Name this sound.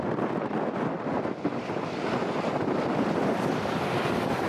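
wind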